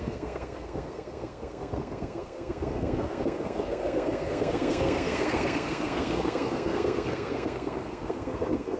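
Outdoor traffic-type rumble with wind buffeting the microphone. The noise swells from about three seconds in and is fullest around the middle, as of a vehicle passing.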